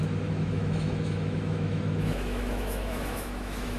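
A Beko microwave oven running with a steady electrical hum. About two seconds in, the hum cuts off abruptly and a steady low rumble of street noise takes over.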